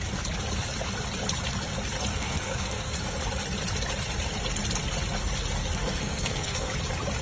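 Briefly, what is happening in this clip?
Water trickling steadily into a pond, an even rushing noise without a break.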